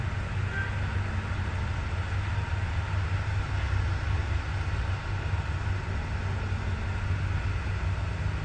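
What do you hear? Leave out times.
Hitachi ZX200 hydraulic excavator's diesel engine running.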